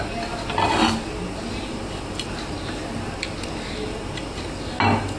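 Spatula tapping and scraping against a ceramic plate and glass bowl as banana slices are pushed off the plate into a creamy dressing: a few faint ticks, then two louder scrapes near the end.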